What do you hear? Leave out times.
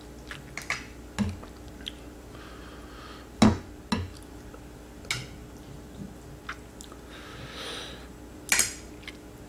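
Metal chopsticks clicking and clinking against a large glass bowl of ramen as noodles are stirred and lifted, with wet slurping sounds between.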